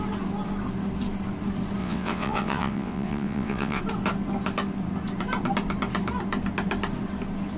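A knife sawing through sponge cake around a plastic cake board, in several short runs of quick ticking strokes, over a steady electrical hum.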